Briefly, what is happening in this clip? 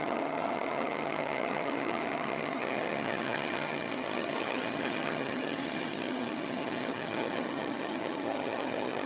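KTT double-deck electric through train running through a station at speed: a loud, steady rush of wheel and running noise as the coaches pass.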